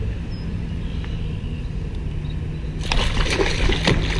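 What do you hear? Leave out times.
Northern pike thrashing at the surface beside a kayak.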